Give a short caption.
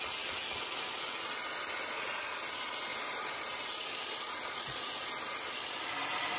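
Shark vacuum cleaner running steadily, its motor and rushing air giving a continuous hiss as the nozzle sucks up dust and lint.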